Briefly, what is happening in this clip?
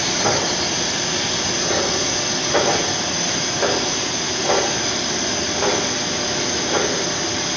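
Film slitting and rewinding machine running at speed: a steady whirring hiss from the film web and rollers.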